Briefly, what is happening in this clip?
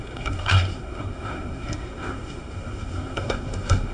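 Light clicks and taps of plastic and circuit board being handled as the board is worked out from under the retaining tab of an opened Kidde i9030 smoke alarm.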